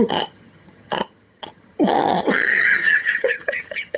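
Men's wordless voice sounds: a short exclamation right at the start, then a longer drawn-out vocal sound about two seconds in, running into a string of short laughing pulses near the end.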